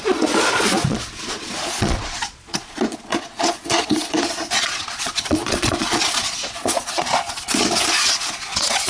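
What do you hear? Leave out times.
Close-miked packaging sounds: a cardboard product box handled, tapped and opened, its flaps and a styrofoam insert scraping and knocking, with many light clicks.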